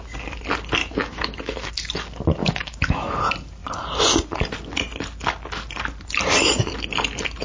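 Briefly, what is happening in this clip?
Close-miked eating: a person chewing and biting food in a steady, irregular run of wet crunches and mouth clicks.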